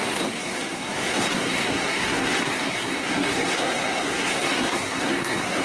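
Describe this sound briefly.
Bottling line running: a steady clatter of machinery, with many small clinks and knocks of glass bottles moving along the conveyor through the filling and capping machines.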